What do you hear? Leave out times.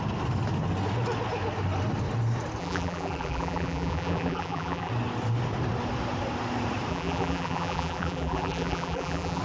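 Wild mouse roller coaster car rolling along its steel track: a steady low rumble with a constant rushing noise over it.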